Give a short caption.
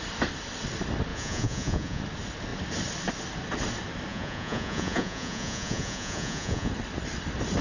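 Romanian CFR express passenger train running along the track, heard from a carriage window: a steady rush of wheel and wind noise with irregular sharp clicks of the wheels over rail joints.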